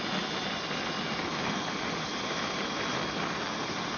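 Sur-Ron X electric dirt bike cruising on pavement: a steady rush of wind and tyre and drivetrain noise, with no engine note.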